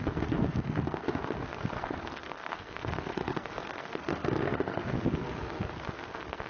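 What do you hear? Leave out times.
Daytime aerial fireworks barrage.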